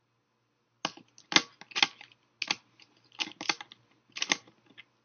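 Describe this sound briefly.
A Dayan Zhanchi 3x3 speed cube being turned one-handed.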